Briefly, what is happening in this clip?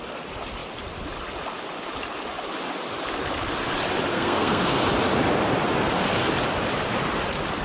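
Sea waves breaking and washing over shoreline rocks.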